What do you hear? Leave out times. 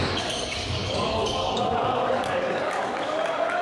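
Basketball game in a large hall: the ball bouncing on the hardwood court with many sharp knocks, short high squeaks of basketball shoes, and players and spectators shouting.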